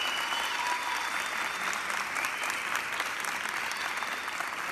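Audience applauding steadily after a dance performance, a dense patter of many hands clapping, with a few high calls near the start.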